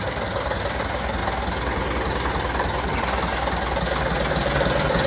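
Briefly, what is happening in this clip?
Diesel engine of a half-cab double-deck bus running at idle with a steady low beat, just after its fuel injection pump and injectors were remanufactured.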